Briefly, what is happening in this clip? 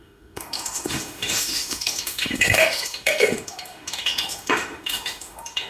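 Ghee being scraped from a bowl into a deep pan of hot oil: irregular scraping and clinking of a utensil against the bowl and pan, with crackling as the ghee meets the hot oil.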